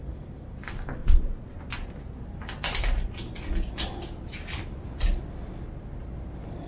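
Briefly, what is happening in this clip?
Handling noise from a phone camera: scattered clicks and knocks.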